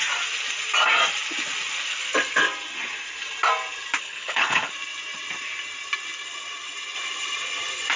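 Metal spoon scraping and clanking in a kadai of onion and tomato frying in oil, over a steady sizzle. Then a steel plate lid goes down on the pan with a few ringing metal clanks, and the sizzle goes on, quieter.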